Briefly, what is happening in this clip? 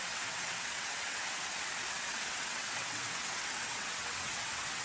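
El Alamein Fountain's dandelion-shaped spray head throwing water into its basin, a steady high hiss of falling spray.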